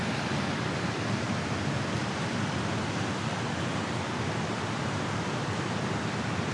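Steady rushing of turbulent water pouring below a dam spillway: an even, unbroken noise.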